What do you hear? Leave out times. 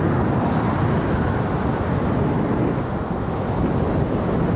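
Jet noise from an Airbus A380's Rolls-Royce Trent 900 engines during the landing rollout just after touchdown.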